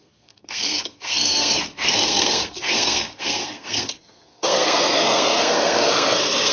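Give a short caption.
Cordless drill boring 7/16-inch holes into hardwood stair treads in many short trigger bursts, the motor whining up with each pull.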